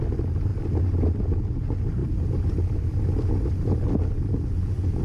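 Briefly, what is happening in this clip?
Wind buffeting the microphone of a camera riding along a gravel dirt track, a steady heavy rumble, with small rattles and knocks from the rough ground.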